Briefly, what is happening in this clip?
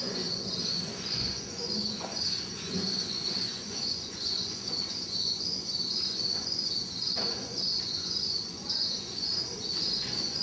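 Crickets chirping in a steady, regularly pulsing chorus, with a few soft knocks here and there.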